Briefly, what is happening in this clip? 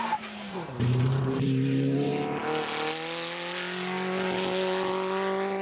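Race-driven cars on a track, engines revving hard with the pitch climbing and dropping again and again as they shift through the gears, and tyres squealing at times through the corners.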